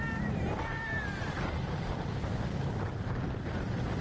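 Wooden roller coaster train (The Beast) running along its track with a loud, steady rumble and wind rushing over the microphone. A rider gives two short high cries that slide downward in the first second and a half.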